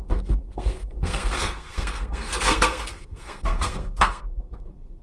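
A metal baking tray being greased: irregular rubbing, swishing strokes across the metal, with a few sharp knocks and clicks as the tray is handled.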